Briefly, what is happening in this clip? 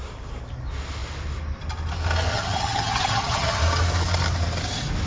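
Steel walking edger on a long pole scraping along the edge of the wet concrete slab.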